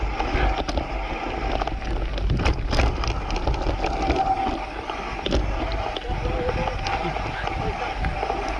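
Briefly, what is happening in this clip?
Mountain bike rolling over a dirt forest trail: tyre noise on the dirt with frequent knocks and rattles of the bike over bumps, and wind rumbling on the microphone.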